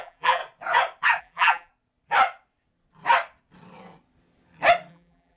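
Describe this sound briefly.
Corgi barking.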